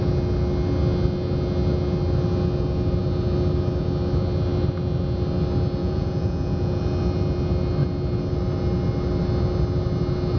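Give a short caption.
Cabin noise of an Embraer 190 airliner climbing after takeoff: a steady low rumble from its General Electric CF34-10E turbofan engines and the rushing air, with a steady droning hum over it.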